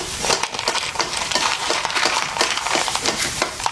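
A small plastic treat box being fumbled at and opened by hand, a run of irregular small clicks and crackles of plastic.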